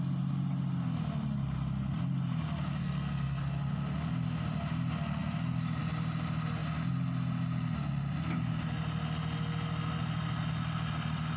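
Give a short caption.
Komatsu hydraulic excavator's diesel engine running continuously.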